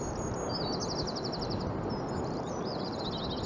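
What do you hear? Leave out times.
Several birds chirping and trilling, with quick runs of repeated high notes, over a steady hiss of outdoor ambience.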